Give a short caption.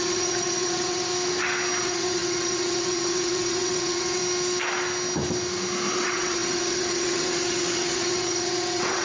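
A high-speed electric power-tool motor running with a steady whine.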